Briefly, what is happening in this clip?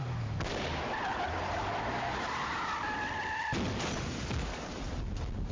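Car engines revving, with tyres squealing in a wheelspin.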